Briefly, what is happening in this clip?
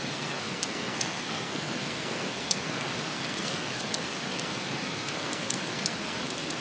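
Steady low hiss with a few faint, scattered clicks of a computer mouse and keyboard as text is selected and pasted.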